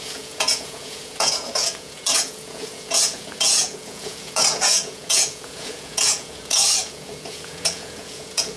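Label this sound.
spatula stirring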